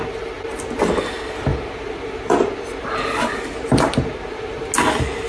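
A handful of light separate clicks and knocks as cylindrical 18650 lithium-ion cells and their plastic cell holder are handled and set against a wooden bench, over a faint steady hum.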